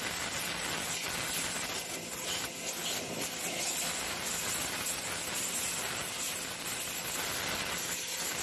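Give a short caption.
Pressure washer jet spraying against the underside of a lawn mower deck, blasting off caked grass clippings and dirt: a loud, steady hiss of water hitting metal, with a steady motor hum underneath.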